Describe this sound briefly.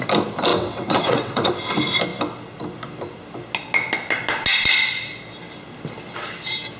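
Milling machine running a 3/4-inch four-flute end mill through extruded aluminum, a steady loud whir of spindle and cutting.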